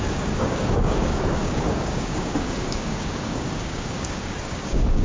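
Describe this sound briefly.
Steady rain with thunder rumbling.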